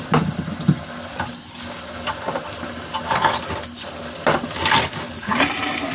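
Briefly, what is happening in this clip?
Dishes and utensils clinking and knocking over and over, over a steady hiss.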